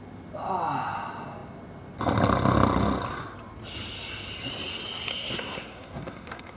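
A man snoring: three long snoring breaths in a row, the middle one loudest.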